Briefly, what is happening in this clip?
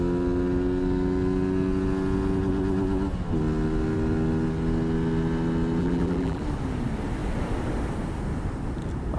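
Zontes U single-cylinder motorcycle engine revved and launched hard, accelerating up through the gears. The note climbs and drops back at each of three upshifts.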